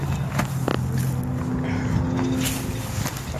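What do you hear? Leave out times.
Footsteps on grass and pavement over a car engine's low, steady hum.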